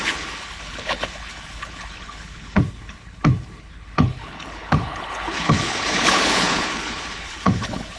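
A wooden boat being hauled up onto wooden rollers: a run of about seven sharp wooden knocks, spaced a little under a second apart at first, over a wash of water.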